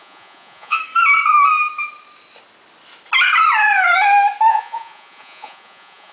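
Dachshund whining: two long, high-pitched whines, the second sliding down in pitch, then a short faint one near the end.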